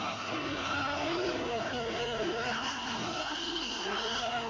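Holden VB Commodore V8 held at high revs in a burnout, rear tyres spinning and squealing on the track. The revs waver and rise a little about one and a half seconds in.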